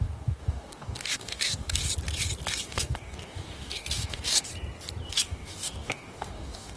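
Knife blade scraping the scales off a whole carp on a wooden board: a run of quick, irregular scraping strokes starting a little over half a second in. A low rumble sits underneath, strongest at the start.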